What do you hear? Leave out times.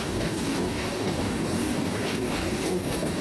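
Freight train cars rolling steadily past, wheels clacking over the rail joints, with a thin high squeal from the wheels.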